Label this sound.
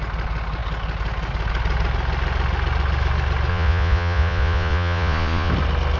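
tractor engine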